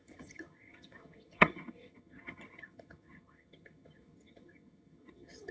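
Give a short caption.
Soft whispering, with small handling noises as makeup is swatched.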